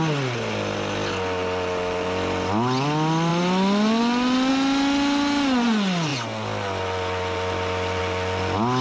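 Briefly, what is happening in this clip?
Chung Yang 26cc two-stroke gas engine of a 1/5-scale RC car, idling and being revved repeatedly.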